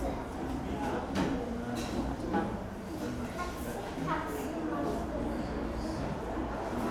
cologne, aachenerstrasse, cafe schmitz - sunday afternoon
cafe ambience sunday afternoon.
(quiche, red wine, espresso, cheesecake)
10 October 2010